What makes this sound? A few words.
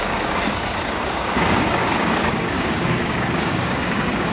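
bus engine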